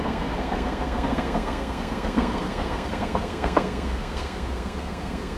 Xiping Rd., Douliu City - Next to the railroad tracks
Next to the railroad tracks, The train passes by
Zoom H2n MS+XY